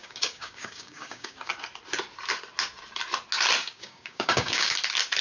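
Small clicks and rustles of a cardboard mystery-pin box being handled and opened, then a denser crinkling of the blind bag inside during the last second or so.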